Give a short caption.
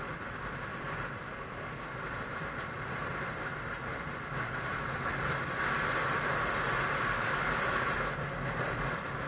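Honda motorcycle on the move: steady wind rush and engine noise, growing louder over the stretch.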